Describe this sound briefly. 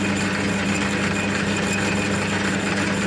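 Metal lathe running, with a boring bar cutting inside the bore of a steel roller to take off high spots left when welding shrank the bore. It makes a steady machine hum with a thin high tone over it.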